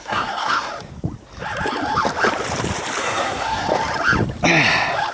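Wind buffeting the microphone and sea water lapping against a boat's hull, with handling noise from a spinning rod and reel as a fish is fought and reeled up.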